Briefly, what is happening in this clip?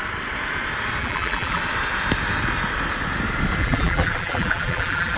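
Traxxas TRX-4 RC crawler driving off-road: electric motor and gearbox whine mixed with tyres crunching over rough ground.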